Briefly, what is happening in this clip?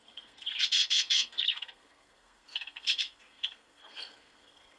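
Rainbow lorikeet giving short, sharp squawks and chirps, singly and in quick clusters with pauses between.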